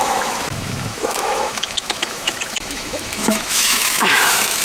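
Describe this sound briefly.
Rustling and clicking as pieces of meat and leaves are handled and pressed into a clay pot and pushed down with a knife blade.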